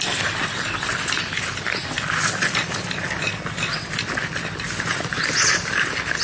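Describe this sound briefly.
A litter of puppies eating rice together from a bowl.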